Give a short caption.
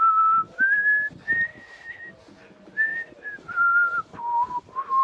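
A person whistling a tune: about a dozen clear held notes that step up and down in pitch.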